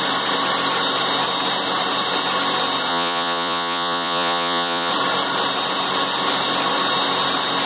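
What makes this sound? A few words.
power tool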